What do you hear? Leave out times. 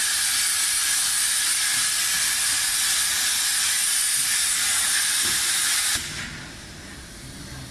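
CNC plasma cutting torch on a 200 A plasma power supply cutting metal plate.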